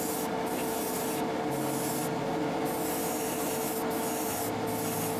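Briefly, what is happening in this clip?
Airbrush spraying paint, a steady hiss that cuts out briefly several times as the trigger is let off, over a steady motor hum.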